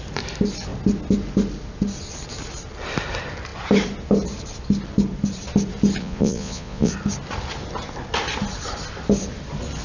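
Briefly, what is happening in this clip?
Marker pen writing on a whiteboard: faint, short taps and strokes that come in irregular clusters as symbols are written out.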